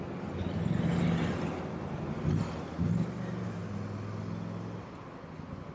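Highway traffic passing close by: cars, pickups and a semi truck with their engines humming. The traffic swells about half a second in, there are two short thumps about half a second apart, and it eases off near the end.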